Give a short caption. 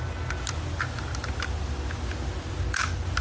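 Small hard-plastic toy vehicles clicking and clacking as they are handled and turned over.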